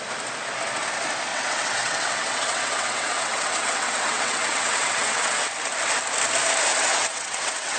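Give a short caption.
Freshly rebuilt Lionel 2-4-2 Scout toy steam locomotive running on three-rail O-gauge track with freight cars in tow: a steady mechanical gear rattle with wheels clattering over the rails.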